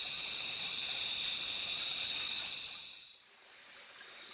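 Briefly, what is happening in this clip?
Dense night chorus of crickets and katydids: Ryukyu matsumushi crickets, Taiwan kutsuwamushi katydids and kuchiki crickets, all singing at once as a steady, loud, high ringing trill.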